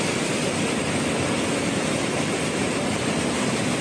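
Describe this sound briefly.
Muddy floodwater rushing in a swollen, fast-flowing river: a loud, steady rushing noise.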